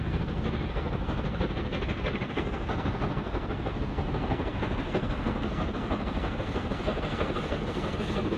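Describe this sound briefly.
Steam train hauled by Victorian Railways locomotives Y112 and K153 running towards the listener, its exhaust rumbling throughout.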